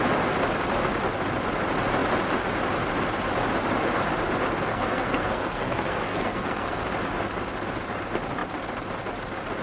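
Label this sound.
rain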